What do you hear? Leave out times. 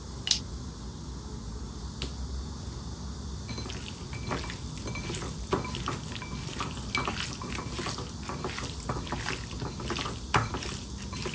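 Hands squishing and mixing raw chicken thigh pieces with salt and sliced onion in a ceramic bowl.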